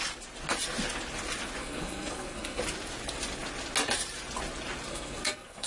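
A metal spoon stirring chicken and vegetables in teriyaki glaze in a stainless steel skillet, clinking against the pan about five times over a steady sizzle.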